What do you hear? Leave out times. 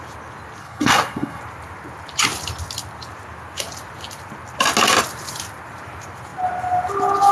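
Knife chopping vegetables on a cutting board.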